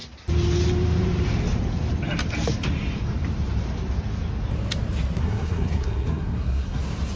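City bus cabin noise: the engine and road rumble run low and steady, starting abruptly about half a second in, with a few light rattles and clicks from the bus interior.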